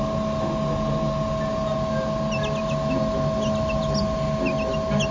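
Quail chick giving faint, high, short peeps in quick clusters from about halfway through, over a steady electrical hum.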